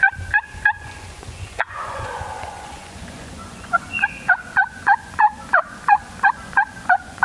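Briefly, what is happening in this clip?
Wild turkey calls.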